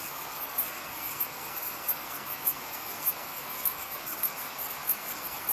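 Insects chirping: short, high chirps repeating evenly a little under twice a second over a steady hiss.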